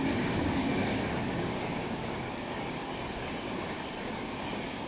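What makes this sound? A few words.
passing train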